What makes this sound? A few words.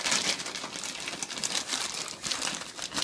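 plastic bag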